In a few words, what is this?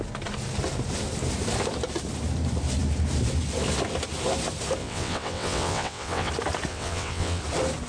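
plastic bag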